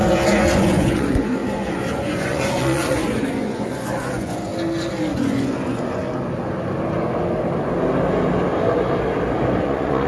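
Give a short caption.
Pack of super late model stock cars lapping an oval, their V8 engines running continuously at race speed.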